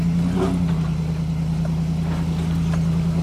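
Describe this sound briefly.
Land Rover 4x4's engine running steadily at low revs as it crawls up a rocky dirt trail, its pitch dipping and rising briefly a few times.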